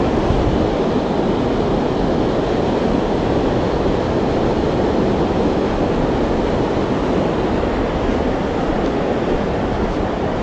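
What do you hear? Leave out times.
Steady, loud rush of fast-flowing mountain river water, the Parvati River, running unbroken.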